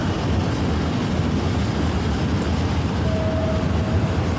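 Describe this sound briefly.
Freight train of open coal wagons passing close by, with a steady rumble of steel wheels on the rails.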